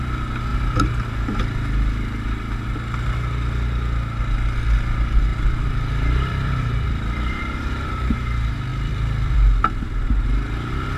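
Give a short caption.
Motorcycle engine running on an off-road trail ride, its revs rising and falling, with occasional knocks and rattles.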